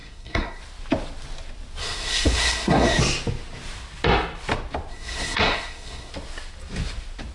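Wooden boards being laid down and shifted on a plywood ledge: a handful of hollow wooden knocks, the two loudest about four and five seconds in, with boards sliding and rubbing against each other in between.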